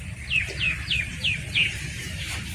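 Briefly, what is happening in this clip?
Small birds chirping: a running series of short, quick, falling chirps.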